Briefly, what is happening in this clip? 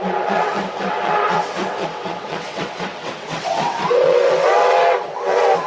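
Victorian Railways steam locomotive D3 639 sounding its steam whistle.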